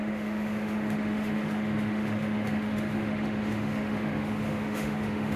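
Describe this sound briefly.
Steady hum of a grow tent's fans running (box fan, circulation fan and duct exhaust fan), with one constant low tone held throughout.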